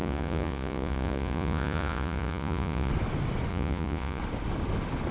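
Motorcycle on the move: engine running under a steady rush of wind and road noise, heaviest at the low end.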